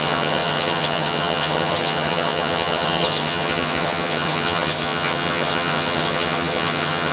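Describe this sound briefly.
Electric hot-air charcoal lighter blowing steadily into lump charcoal, with a thin high whine, while the igniting coals crackle and pop in many small sparks.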